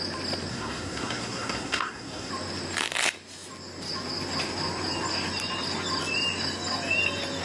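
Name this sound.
birds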